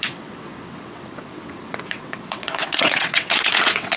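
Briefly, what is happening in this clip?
Plastic bread wrapper crinkling in several bouts as it is handled.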